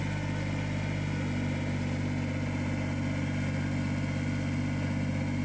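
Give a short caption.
Compact utility tractor's diesel engine running steadily while working under a heavy load on its loader forks.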